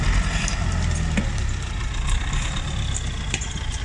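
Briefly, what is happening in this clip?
LKT forestry skidder's diesel engine running under load as it drags a bundle of logs, with scattered knocks from the machine and a faint high whine that rises and falls.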